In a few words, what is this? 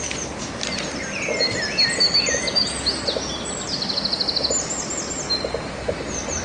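bird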